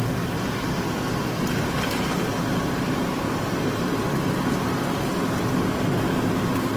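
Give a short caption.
Electric car driving on a narrow paved road, heard from inside the cabin: a steady rumble of tyres on the road surface.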